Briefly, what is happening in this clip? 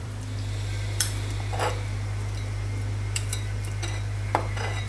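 A handful of scattered light clicks and taps of a small kitchen knife and metal tongs against a plastic cutting board while cutting out a boiled octopus's eyes, over a steady low hum.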